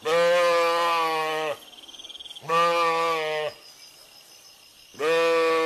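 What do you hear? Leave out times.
Sheep bleating.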